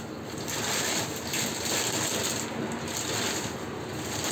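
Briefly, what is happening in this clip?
Thin plastic bag crinkling and rustling in irregular bursts as it is handled and pulled back from blocks of paraffin wax.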